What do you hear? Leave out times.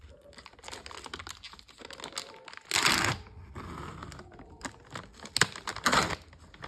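Plastic snack packaging torn open and crinkled by hand.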